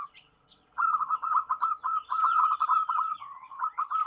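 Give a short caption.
Zebra dove (perkutut) singing.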